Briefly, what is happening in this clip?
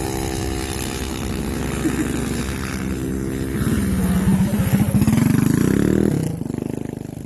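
Minibike engines racing on ice, revving up and down as the bikes run the course.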